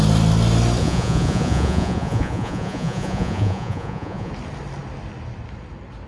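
A revived barn-find Suzuki Swift driving away just after passing close by. Its petrol engine note holds steady for a couple of seconds, then fades into the distance.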